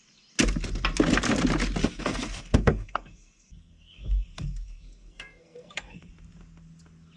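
About half a second in, a burst of clattering and rattling knocks lasts a couple of seconds, ending in one sharp knock: gear being handled in a small fishing boat. Then a low steady hum sets in, with a few faint bird chirps.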